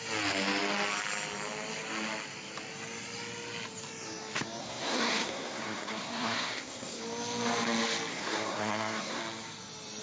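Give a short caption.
Radio-controlled model helicopter flying overhead, its rotor and motor whine rising and falling in pitch again and again as it manoeuvres and passes back and forth.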